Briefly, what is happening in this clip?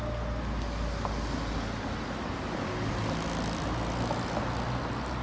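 Street traffic: a steady low rumble of vehicle engines and road noise.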